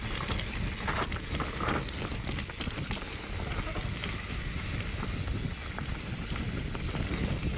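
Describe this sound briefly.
Wind buffeting the microphone during a fast downhill ride, over a steady low rumble of wheels on a rough surface.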